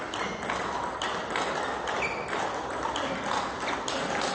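Table tennis rally: the celluloid-type ball is struck back and forth by rubber-faced paddles and bounces on the table, making an even series of sharp pings and clicks.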